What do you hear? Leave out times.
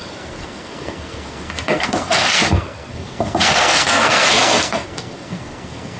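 Kittens' paws and claws scrabbling on a cardboard box ramp.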